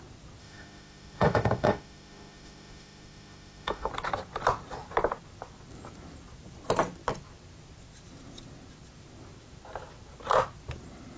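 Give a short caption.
Plastic inserts of a Whirlpool washer detergent drawer being fitted into the drawer by hand: scattered plastic clicks and knocks in small clusters.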